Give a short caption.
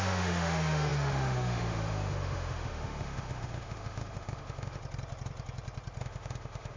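Ural sidecar motorcycle's flat-twin engine.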